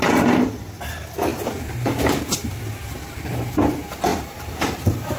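An aluminium pot lid set down on the ground with a short scraping clatter. Several sharp knocks and clicks follow over the next few seconds.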